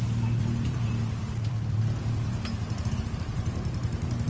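A motor vehicle's engine running close by with a low, steady hum that settles into a fast, even pulsing idle about halfway through.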